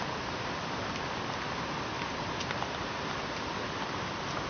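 Heavy rain falling steadily, with a few sharp drop ticks standing out, over the rush of a rocky mountain river.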